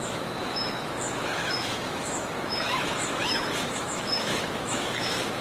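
A bird repeats a short high call about once a second over a steady background hiss. Near the end comes the rustling and scraping of a large nylon tent bag being handled on the grass.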